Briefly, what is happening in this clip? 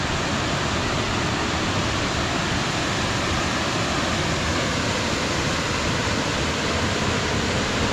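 Steady rushing of a low waterfall spilling over rock ledges into a pool, getting slightly louder as it comes closer.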